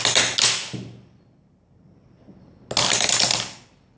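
Rapid clattering of a homemade toy of two pencils joined by a rubber band as it spins and flaps. Two bursts of quick clicks, each about a second long: one at the start and one about three seconds in.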